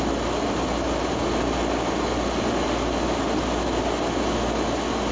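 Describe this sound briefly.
Steady rumbling background noise that holds an even level throughout, with no distinct events.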